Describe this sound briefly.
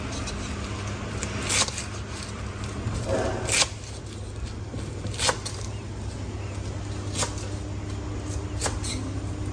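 A kitchen knife cutting through garlic chives on a wooden cutting board, giving crisp sharp knocks at irregular intervals over a steady low hum.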